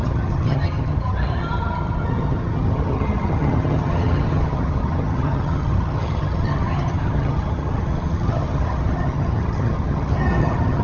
11.25am train to Dublin Heuston sitting on platform and then departing. Noise of local construction work throughout. Tascam DR-05.
6 February 2019, 11:19